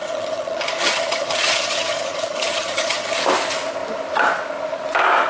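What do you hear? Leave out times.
Camera packaging being handled: plastic wrapping rustles, with a few sharp knocks and clicks as small boxes and items are picked up and set down.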